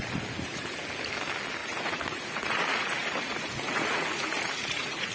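Heavy rain falling on wet ground: a steady hiss that swells a little about halfway through.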